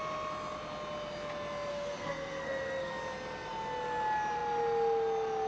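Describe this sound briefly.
SnoPower snow pusher's electric-hydraulic pump whining steadily as it folds the plow's wing tips up into travel mode. The pitch falls slowly throughout.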